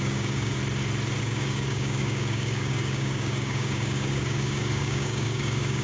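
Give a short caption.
Supermarine Spitfire's Rolls-Royce Merlin V12 engine running at a steady cruise in flight, a continuous even drone that holds level throughout.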